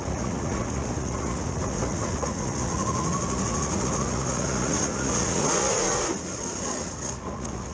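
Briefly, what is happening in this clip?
Dirt Super Late Model's V8 race engine running, heard from inside the cockpit.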